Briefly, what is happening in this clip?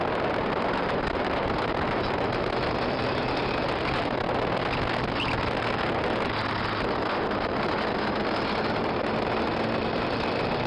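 Heavy wind rush and road roar on the microphone of a camera mounted low on the outside of a car at speed, with the turbocharged SR20 engine of a 1990 Nissan Bluebird droning faintly underneath.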